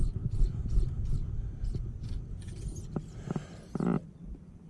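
Low rumble of wind buffeting the microphone, with scattered small clicks and knocks.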